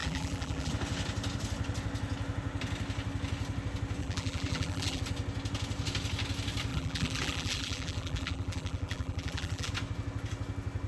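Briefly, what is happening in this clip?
Skid-steer loader's diesel engine running steadily under load while brush-cutting, with scattered snaps and crackles of brush being cut.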